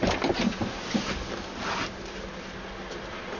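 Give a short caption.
Tesla Model S driver's door opened and the driver climbing out.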